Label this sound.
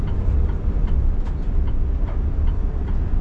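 bus interior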